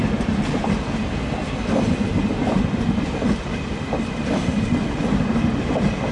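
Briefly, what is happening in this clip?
An ÖBB Railjet train passing at speed, its wheels clicking steadily over the rail joints.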